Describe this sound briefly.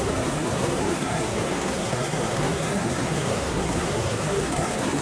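Creek in flood pouring over limestone ledges and a low waterfall, loud and steady rushing water with no letup.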